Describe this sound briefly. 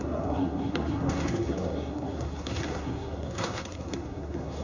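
A few short scraping strokes of a grafting knife slicing into a green mango stem.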